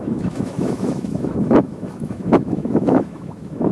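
Wind buffeting the microphone and choppy water slapping against a bass boat's hull, with a few short splashes as a hooked largemouth bass is fought to the side of the boat.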